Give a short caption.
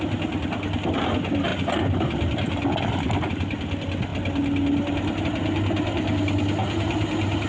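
Komatsu PC200 hydraulic excavator's diesel engine running steadily at low revs, with scattered sharp knocks and clanks, about a dozen, as bucket and stones strike.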